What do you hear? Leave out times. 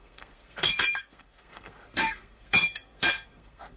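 Curved swords clashing in a sword fight: a long series of sharp metallic clangs with a ringing tone, struck in quick flurries of several blows separated by brief pauses.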